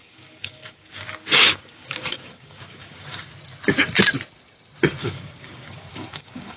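Open wood fire crackling, with a few scattered pops and snaps, the sharpest clustered about four seconds in, between quiet stretches.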